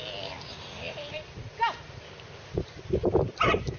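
A dog gives one rising whine, then barks several times in quick succession, loudest near the end. It is being held at the start line just before its release into an agility run.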